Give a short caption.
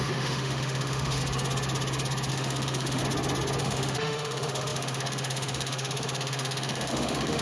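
Linear vibrating screen running: a steady low hum from its drive, with corn grits hissing and rattling across the vibrating mesh deck.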